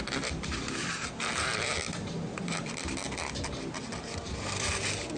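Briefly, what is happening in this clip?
Scratching and rubbing of plastic model parts as glue is applied to a plastic truck cab.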